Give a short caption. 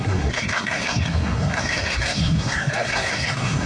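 Freight train of loaded stone hopper cars rolling past close by.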